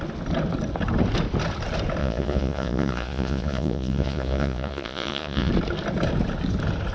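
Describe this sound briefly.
Mountain bike rolling along a dirt singletrack: steady tyre and riding noise, with scattered knocks and rattles as it goes over bumps.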